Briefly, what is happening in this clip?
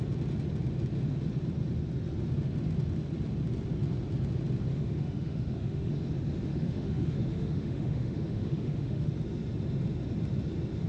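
Cabin noise of a Boeing 777-300ER at takeoff thrust, heard over the wing as it lifts off and climbs. Its GE90-115B turbofans give a steady, loud, low rumble.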